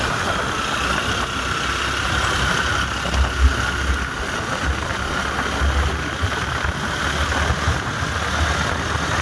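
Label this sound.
wind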